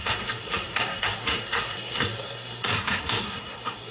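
Metal tongs clicking and tapping against a frying pan as sausages are turned, over a low sizzle of frying. There is a quick run of three sharp clicks about three seconds in.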